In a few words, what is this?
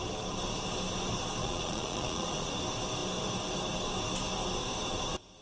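fan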